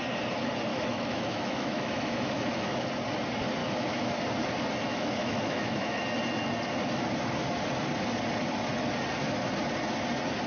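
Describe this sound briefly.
NF 280 corn peeling and polishing machine running steadily while dehulling corn kernels, an even, unchanging machine noise.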